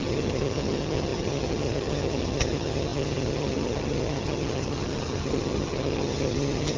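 Steady rush of water pouring over a low stone weir, with two faint clicks, one about two and a half seconds in and one near the end.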